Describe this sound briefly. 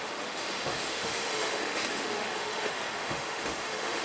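Sleeper train's coaches rolling slowly past as it pulls out of the station, wheels clicking over rail joints.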